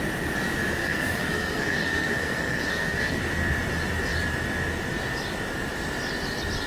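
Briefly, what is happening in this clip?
Red-and-white double-deck passenger train running on through the station and moving away: a steady rumble of wheels on rails that slowly fades.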